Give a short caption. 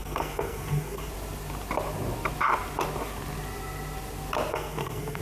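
Several sharp, irregularly spaced clicks of a keyboard and pointer being operated, with a faint steady low hum underneath.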